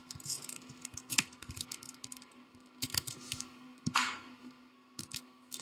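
Keystrokes on a computer keyboard: irregular clicks as code is typed, with a brief soft hiss about three and a half seconds in over a faint steady hum.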